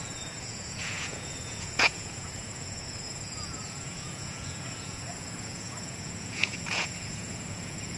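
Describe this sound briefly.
Insects chirring steadily at a high pitch in the background, with a few brief knocks or taps.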